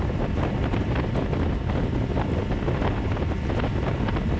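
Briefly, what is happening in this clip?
Steady wind buffeting on the microphone aboard a small open motorboat under way, with water rushing along the hull.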